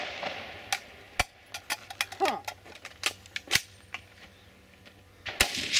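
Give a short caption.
Rifle gunfire.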